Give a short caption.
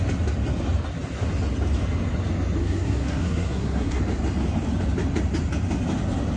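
Double-stack intermodal freight train rolling past close by, a loud steady rumble with the clickety-clack of its wheels. An approaching BNSF GE wide-cab diesel locomotive sounds its multi-note horn.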